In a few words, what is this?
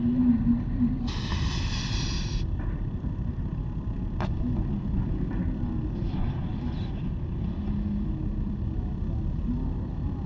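ambient noise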